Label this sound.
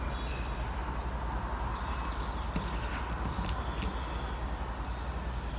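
watch bracelet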